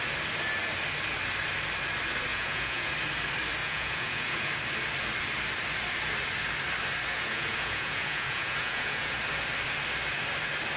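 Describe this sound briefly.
Steady hissing noise, strongest in a high-middle band, over a faint low hum.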